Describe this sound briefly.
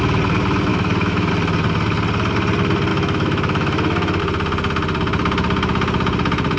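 Diesel engine of a David Bradley walk-behind tractor running after a cold start.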